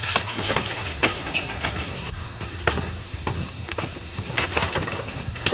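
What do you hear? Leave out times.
Scuffling, knocks and thuds of a struggle and fistfight, irregular and scattered throughout, over the steady low hum of an old film soundtrack.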